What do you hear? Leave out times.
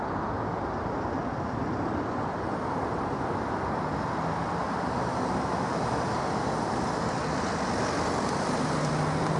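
Steady roar of a departing British Airways Boeing 747-400's four jet engines as it climbs out.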